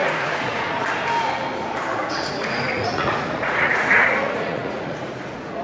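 Gymnasium crowd murmur and scattered distant voices, echoing in a large hall, during a stoppage in a basketball game.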